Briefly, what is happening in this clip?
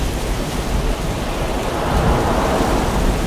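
Thunderstorm.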